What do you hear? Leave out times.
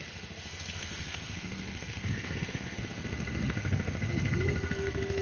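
An engine running.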